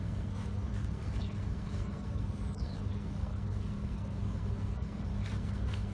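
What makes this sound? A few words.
bird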